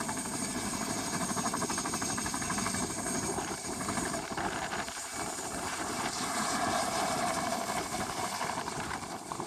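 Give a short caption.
Mi-2 helicopter's twin turboshaft engines and main rotor at take-off power as it lifts off and pulls away, with a steady high turbine whine.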